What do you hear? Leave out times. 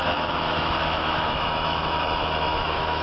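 Paramotor engine running steadily.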